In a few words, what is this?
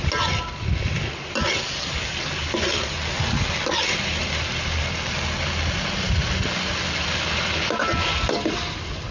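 wok stir-frying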